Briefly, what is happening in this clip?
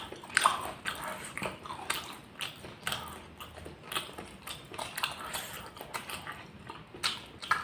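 Close-up eating sounds of fried egg in balado chili sambal with rice, eaten by hand: irregular wet chewing clicks and smacks throughout, with a few louder ones scattered through.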